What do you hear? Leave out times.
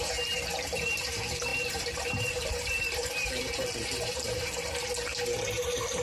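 Water running and splashing into a fish tank, swirling around a steel plate held in it, over a steady hum. A bird calls in runs of short, evenly repeated high notes.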